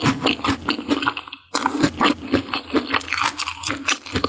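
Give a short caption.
Crunchy chewing of deep-fried skewered food, close to the microphone: runs of rapid crackling bites and chews broken by several short pauses.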